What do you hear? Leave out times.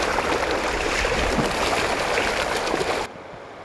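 Steady rush of floodwater, with no tone or rhythm.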